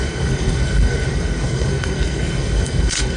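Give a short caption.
Light rain ticking over a steady low rumble.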